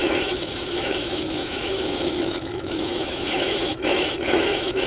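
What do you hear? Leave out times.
Turning tool cutting inside a spinning walnut vase on a wood lathe.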